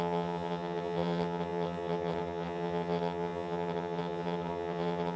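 Wen 56203i inverter generator's engine running at a steady, even pitch with eco mode off, under load from a portable air conditioner whose compressor is running.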